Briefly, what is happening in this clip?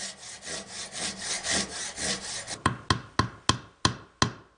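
Wood being hand-sawn in quick strokes.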